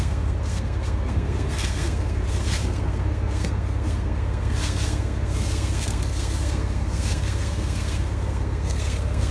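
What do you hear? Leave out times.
Steady low rumble of wind on the microphone, with scattered short rustles and scrapes in dry leaves as a raccoon with its head pinned under a fallen log struggles.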